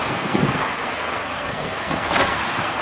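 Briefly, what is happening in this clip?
Wind buffeting the microphone over the running engine and road noise of a moving auto-rickshaw, with a few knocks from bumps in the road.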